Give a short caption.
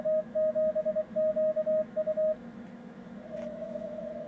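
A CW beacon's Morse code tone of about 650 Hz from an Si5351a 144 MHz beacon, downconverted and received on a Hermes SDR in CW mode.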